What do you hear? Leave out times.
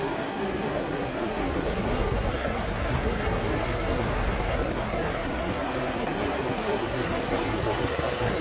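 Steady rush of flowing river water, with wind buffeting the microphone.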